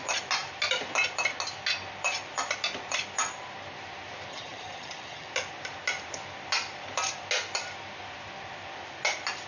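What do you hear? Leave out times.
Chopped seafood being mixed in a stainless steel bowl: repeated sharp clinks and scrapes against the metal, coming in irregular clusters.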